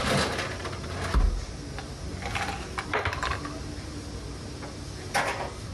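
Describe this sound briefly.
Plastic bottle and its screw cap being handled and closed.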